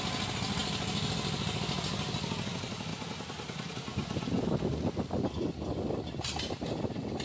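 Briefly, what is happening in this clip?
Long-tail boat engine running steadily with a fast, even beat, pushing a loaded boat along a canal; it swells louder a couple of times.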